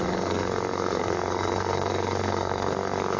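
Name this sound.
drill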